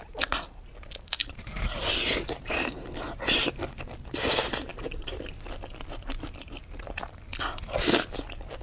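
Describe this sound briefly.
Close-miked eating: crunchy bites and chewing of spicy skewered food, green chili peppers among it. The crunches are short and irregular.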